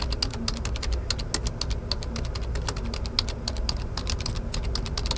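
Computer keyboard typing: a quick, uneven run of key clicks as a sentence is typed.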